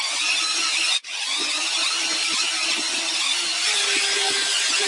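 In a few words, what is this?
paddle mixer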